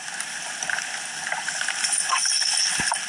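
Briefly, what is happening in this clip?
Mountain bikes passing on a dirt trail: irregular clicks and rattles from chains and freewheel hubs over a steady hiss.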